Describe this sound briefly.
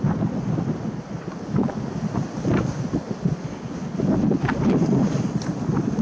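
Wind buffeting the microphone.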